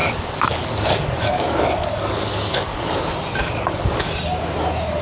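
Hand trowel digging and scraping in garden soil as seedlings are planted, with two sharp taps, one under half a second in and another about three and a half seconds in.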